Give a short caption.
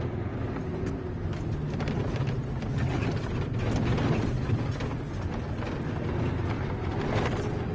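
Mitsubishi Pajero's 2.5-litre diesel engine heard from inside the cabin while driving a rough snowy trail, its note rising and falling, with scattered knocks and rattles from the body over bumps.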